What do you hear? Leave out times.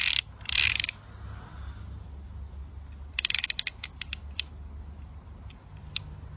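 Snap-off utility knife's blade slider ratcheting in and out.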